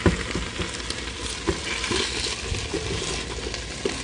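Hot fried tomatillos, red jalapeños and onion still sizzling in their oil as they are scraped off the pan with a silicone spatula and tipped into a Nutribullet blender jar, with a few knocks of pieces dropping into the jar and the pan against its rim.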